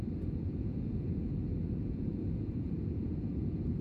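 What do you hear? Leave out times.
Steady cabin noise inside an Airbus A320-family jet airliner in flight: a dense, even rumble of the engines and rushing air, heard from a window seat.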